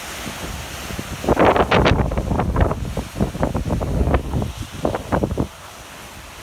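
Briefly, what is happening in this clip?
Ocean surf washing and breaking against a rocky shore, with wind buffeting the microphone in irregular low gusts.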